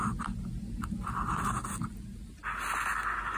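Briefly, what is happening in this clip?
Paint marker's tip scratching across a phone case in a series of short drawing strokes with brief pauses between them.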